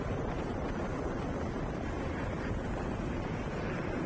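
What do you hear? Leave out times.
Wind buffeting the microphone of a phone on a moving Honda Activa scooter: a loud, steady rush, heaviest in the low end.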